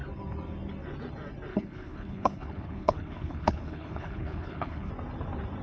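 Car driving on a sandy dirt track, picked up from a camera mounted on its roof: a steady low rumble of engine and tyres, broken by a few sharp knocks between about two and five seconds in.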